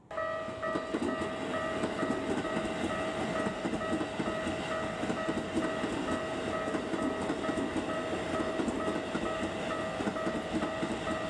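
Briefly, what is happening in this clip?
Japanese level-crossing warning bell ringing as a fast, evenly repeating multi-tone chime while a red Keikyu train rumbles slowly over the crossing.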